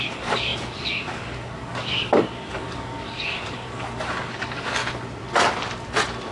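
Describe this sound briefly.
Irregular knocks, clicks and clatter of removed tractor floor panels and parts being handled and set down.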